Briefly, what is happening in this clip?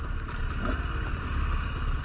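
Dirt bike engine running, its revs rising and falling, over a heavy low rumble of wind on the microphone.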